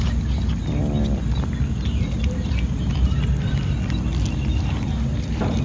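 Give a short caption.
Cats eating fish together: faint scattered chewing clicks over a steady low background rumble.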